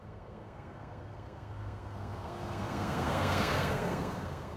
Rijeka, Croatia - Snow on road
Snow on road 2009
December 2009